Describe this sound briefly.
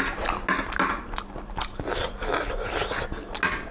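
Forks and spoons clinking and scraping on ceramic plates while two people eat instant noodles, with chewing in between.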